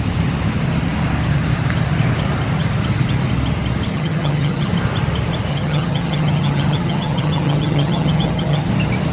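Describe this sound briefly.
Steady low hum of a running motor.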